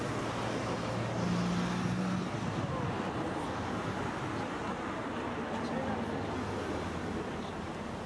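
Road traffic on a busy street: a steady wash of passing vehicles, with a low engine hum that is loudest about one and a half seconds in.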